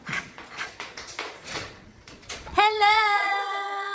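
Clicks and footsteps as a hotel-room door handle is worked and the door swings open, then a woman's loud, drawn-out greeting cry from about three seconds in, wavering at first and then held steady.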